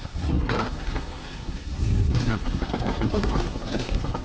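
Full-suspension mountain bike running fast down a rough dirt trail: a steady rumble of tyres over the ground, with frequent sharp knocks and rattles from the bike as it goes over bumps.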